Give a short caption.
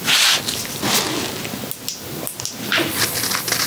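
Ear-cleaning tools working at the ear canal, heard close-up as irregular scratching and crackling.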